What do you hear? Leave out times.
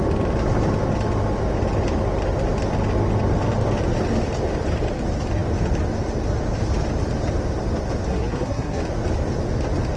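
Mercedes-Benz O405 N2Ü city bus running, heard close to the rear of the bus: a loud, steady rumble whose low engine note swells and eases a few times.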